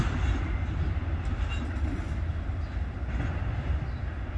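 Freight train rolling past: a steady low rumble of cars on the rails with a few faint clicks, easing slightly.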